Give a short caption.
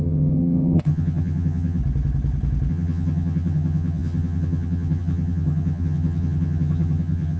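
ATV engine idling steadily, a low even drone.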